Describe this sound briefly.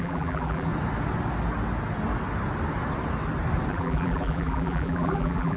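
Steady city traffic noise, an even wash of sound with no distinct events standing out.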